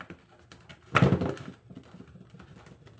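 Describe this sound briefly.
Irregular knocks, clicks and rustling from handling a plastic bicycle helmet and a camera strap mount on a tabletop.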